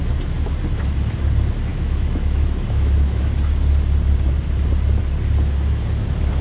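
Low, steady rumble of an off-road SUV's engine and drivetrain as it crawls along a rocky dirt trail, getting a little louder about two and a half seconds in, with a few faint knocks.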